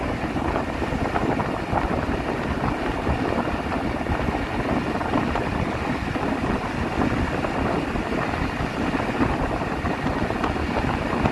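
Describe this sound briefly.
Steady engine and road noise heard from inside a moving vehicle at highway speed.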